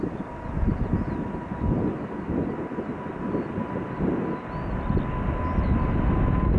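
Jet engines of a widebody airliner at takeoff power: a low, crackling rumble with a thin steady whine on top, growing slightly louder toward the end.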